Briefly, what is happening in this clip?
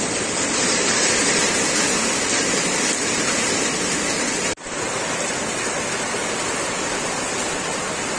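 Heavy rain pouring down.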